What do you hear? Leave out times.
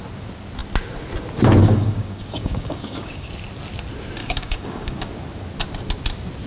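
Irregular light metallic clicks and taps of a feeler gauge and hand tools against the rocker arms of a Honda 3.5 L V6, made while checking cold valve lash.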